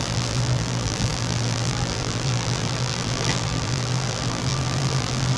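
Motorboat engine running steadily with a low, even drone, mixed with the rush of water and wind along the moving hull.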